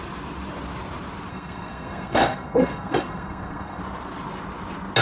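Metal pressure cooker lid being turned and lifted off the pot, with sharp metallic clanks: three in quick succession about halfway through, and two more near the end, over a steady hiss.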